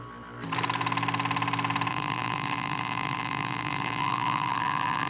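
Film projector running: a rapid, even clatter over a steady hum, coming in just under half a second in after a quieter hum.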